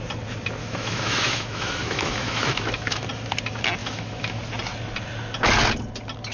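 Car engine idling, heard from inside the cabin as a steady low hum, with one loud thump about five and a half seconds in.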